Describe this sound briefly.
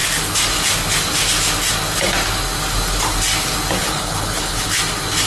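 Wooden spoon stirring and scraping minced meat around a non-stick wok, a scatter of soft scrapes and taps over a faint steady low hum.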